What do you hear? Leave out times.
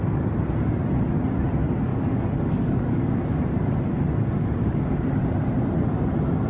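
Steady cabin noise inside a Boeing 737-800 in flight: a continuous rumble of the CFM56-7B engines and airflow, heaviest in the low end.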